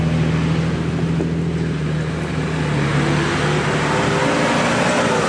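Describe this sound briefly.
Off-road SUV engines as the vehicles drive past one after another on a dirt track. One engine's steady note fades as it pulls away.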